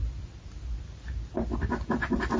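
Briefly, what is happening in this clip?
Rapid scratching as the coating is rubbed off a lottery scratch-off ticket, uncovering the numbers.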